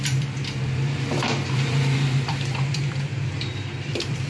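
Light clicks and knocks of wooden chopsticks against an aluminium stockpot and a plate as boiled pork belly is lifted out, over a steady low hum.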